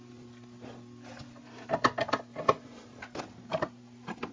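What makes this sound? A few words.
bearing separator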